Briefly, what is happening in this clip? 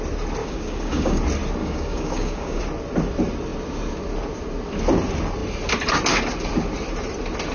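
Passenger train carriage running on the rails, heard from inside: a steady low rumble with a few sharp knocks from the wheels.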